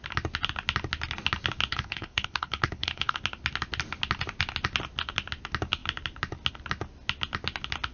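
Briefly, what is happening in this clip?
Fast typing on a Tofu60 Redux mechanical keyboard with MZ Z1 switches, ABS double-shot Cherry-profile keycaps and an FR4 plate in a foam-dampened case: a dense, continuous stream of keystrokes.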